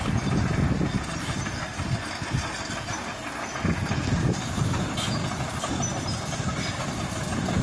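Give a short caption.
Truck coming slowly down a steep paved hill: a low engine rumble that swells and fades unevenly.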